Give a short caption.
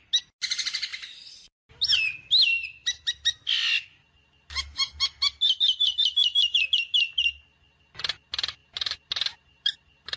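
Common myna (jalak nias) calling: quick runs of repeated chattering and whistled notes, rippling trills and clicks, broken by short pauses.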